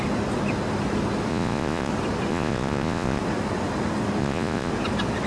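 A few faint, short calls of a small bird, a cluster near the end, over a steady rushing noise like wind.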